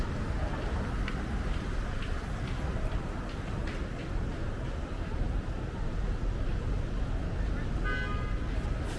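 Steady city street traffic noise from passing vehicles. A vehicle horn sounds briefly about eight seconds in.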